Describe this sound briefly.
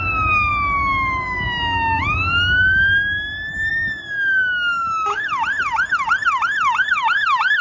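Fire service emergency vehicle siren approaching and passing.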